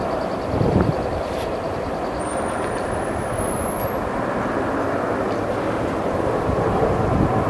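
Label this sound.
helicopter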